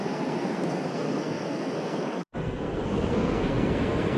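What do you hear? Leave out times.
Steady rush of water pouring over a low-head dam spillway.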